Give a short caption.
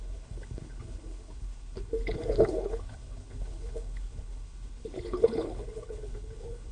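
Muffled water heard through a submerged camera beneath a kayak's hull.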